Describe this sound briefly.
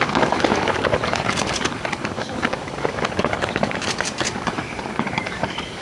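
Large ceremonial guild flags being swung and whirled, the cloth flapping and snapping in irregular sharp cracks and rustles, with shoes scuffing on the paving.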